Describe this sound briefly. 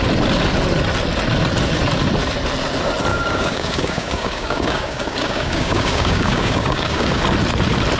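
RFN electric dirt bike ridden over a rough, rocky trail: a steady rumble of tyres over rocks and the bike rattling, with no engine note.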